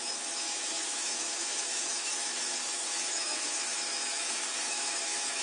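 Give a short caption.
Handheld abrasive cut-off wheel cutting through the steel of a car's damaged A-pillar: a steady high grinding hiss with a motor whine underneath.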